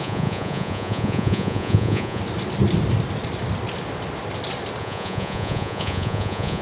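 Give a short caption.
Steady rain with many separate drop ticks throughout.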